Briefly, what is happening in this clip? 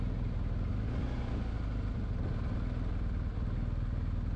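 BMW R 1250 GS boxer-twin engine running at low revs under a steady low rumble of wind and road noise, as the motorcycle slows down.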